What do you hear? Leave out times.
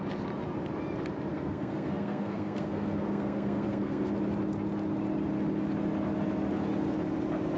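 A steady low engine hum, like an idling motor vehicle, with a few faint clicks.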